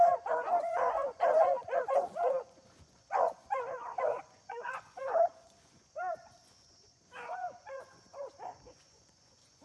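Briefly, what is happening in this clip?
A pack of beagles baying as they run a rabbit through brush, the cry of hounds on the rabbit's trail.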